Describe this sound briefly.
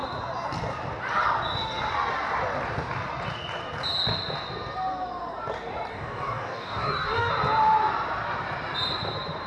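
Indoor volleyball in a large, echoing gym hall.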